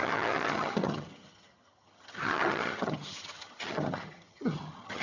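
Wooden pallets scraping against each other and on concrete as one is slid onto a stack, twice for about a second each, with hollow wooden knocks in between and toward the end.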